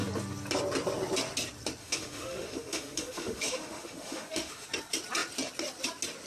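Metal spatula scraping and clanking against a steel wok in quick, irregular strokes while chopped garlic fries in oil with a sizzle underneath.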